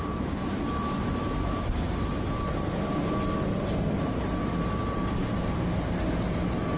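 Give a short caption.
A 1996 Nova Bus RTS transit bus heard from inside its cabin: the Cummins C8.3 diesel engine running steadily.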